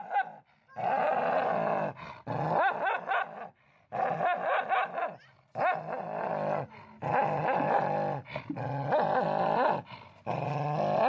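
A dog growling and snarling, teeth bared, in repeated bouts of a second or so with short pauses between them: an aggressive display at its own reflection in a mirror, which it takes for a rival dog.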